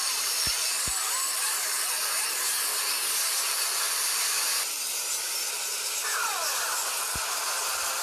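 A loud, harsh wash of noise from many video soundtracks layered and distorted on top of each other, with no clear tune or voice. It has a few short thumps and a falling sweep near the end.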